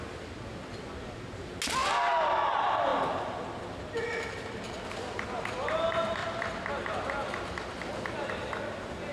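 A bamboo shinai strike about one and a half seconds in, with a loud kiai shout from the fighters that lasts about a second. Later come quieter voices and a steady run of claps, about three a second.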